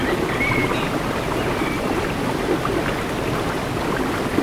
Mnt des Moulins, Serrières-en-Chautagne, France - Eaux vives
Les eaux vives de Lapeyrouse au dessus de Serrières en Chautagne, source d'énergie des moulins d'antan.